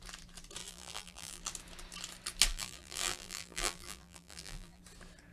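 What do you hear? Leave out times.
Foil wrapper of a Panini Select baseball card pack being torn open and crinkled: a run of faint crackles.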